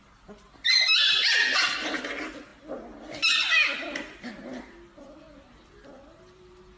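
Corgi puppies yelping and squealing while play-fighting, in two loud bouts: the first about half a second in, the second about three seconds in.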